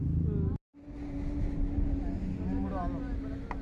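A steady low machine hum with a higher steady tone over it, cut off for a moment about a second in. Faint voices chatter in the middle, and a single sharp clink comes near the end.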